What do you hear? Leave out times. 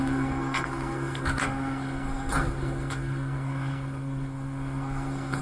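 A steady low hum, with a few scattered sharp clicks or knocks.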